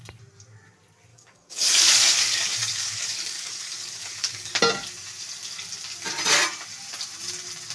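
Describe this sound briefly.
Cumin seeds crackling in hot oil in a metal kadai.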